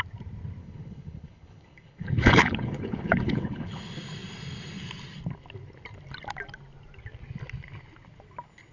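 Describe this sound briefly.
A scuba diver breathing through a regulator underwater.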